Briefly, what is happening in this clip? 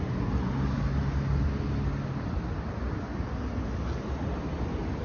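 Road traffic on a multi-lane city street: a steady rumble of cars driving past.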